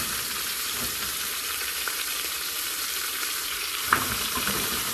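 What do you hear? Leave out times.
Garlic and chicken sizzling in hot oil in a pressure cooker, a steady frying hiss. Now and then there is a short knock as more pieces of chicken are dropped into the pot.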